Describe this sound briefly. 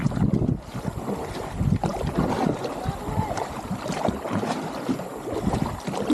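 Water rushing and splashing around a floating cooler towed behind a kayak as it ploughs through the river bow-down, with wind buffeting the microphone.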